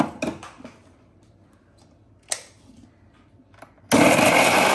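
Clicks and knocks of a small steel mixer jar and its lid being closed and set on the base. About four seconds in, a Preethi Zodiac mixer grinder starts and runs loudly and steadily, grinding ginger, garlic and green chillies into a paste.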